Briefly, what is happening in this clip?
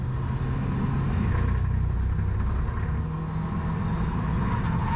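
BMW E36 Compact's engine heard from inside the cabin at speed on a track lap, its note rising and falling several times as the car accelerates, shifts and slows for corners, over steady road and wind noise.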